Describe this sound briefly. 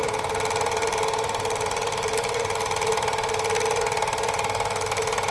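Film projector running: a steady mechanical whirring clatter with a steady hum.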